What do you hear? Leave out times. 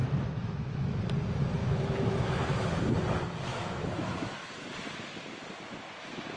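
Boeing 747-400 landing: its four turbofan engines run steadily on the approach.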